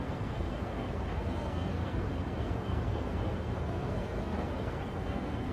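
Steady rushing outdoor background noise with a low rumble and a faint thin high tone, and a short knock near the end.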